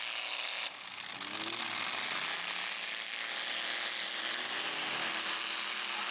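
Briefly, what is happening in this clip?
Mud-bog pickup truck engines revving hard while powering through a mud pit.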